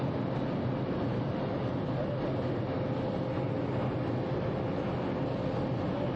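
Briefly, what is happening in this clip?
Steady, loud cabin noise of a Cessna Caravan amphibian's turboprop engine and propeller in flight, heard from inside the cabin, with a steady droning tone over a dense rushing noise.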